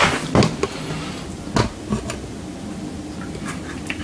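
Handling noise from hands and plastic parts: a couple of soft rustles and knocks near the start, then a single sharp click about two seconds in, with quiet room tone in between.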